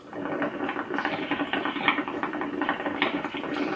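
Water bubbling through a small glass dab rig, a 10 mm recycler, as a dab is inhaled through it: a fast, steady gurgle that starts just after a brief tick at the start.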